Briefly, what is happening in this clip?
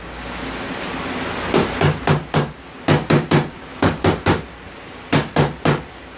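Rubber mallet striking the wooden frame of a raised-panel cabinet door, about eighteen sharp blows in quick groups of three or four with short pauses between, driving the rails and stiles together to close the joints.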